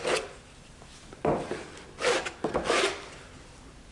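Metal drywall knife scraping across wet quick-set joint compound, pressing paper tape into the mud on drywall, in about four short strokes, one of them starting with a sharp tap.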